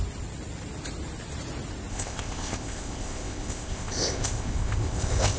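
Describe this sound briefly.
Walking on a wet, muddy dirt path: scattered sharp taps of footsteps and crutch tips at uneven intervals, over a faint steady hiss.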